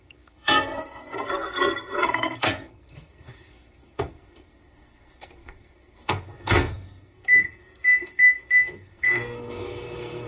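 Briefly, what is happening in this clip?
LG microwave oven being loaded and started: a plate clatters onto the glass turntable.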